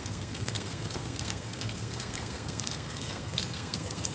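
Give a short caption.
Light rain falling as a storm moves in: steady patter with many scattered drops ticking on nearby surfaces, over a steady low rumble.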